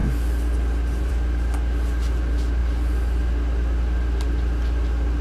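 Steady low hum of room or equipment noise, with a few faint clicks.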